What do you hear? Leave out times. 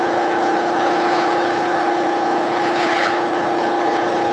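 A steady machine drone at a constant pitch.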